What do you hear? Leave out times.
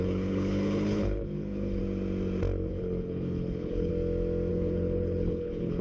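Porsche sports car engine and exhaust under hard driving: the note climbs in pitch through each gear and drops suddenly at the gear changes, rising and falling again and again.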